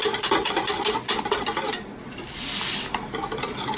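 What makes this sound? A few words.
whisk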